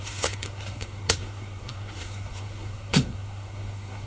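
Three faint clicks and taps from a clear hard plastic card case and trading cards being handled, the last about three seconds in the loudest, over a steady low hum.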